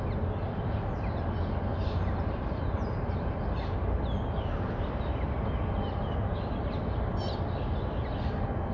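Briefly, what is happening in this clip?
Steady low rumble of waterfront ambience, with frequent short bird calls throughout.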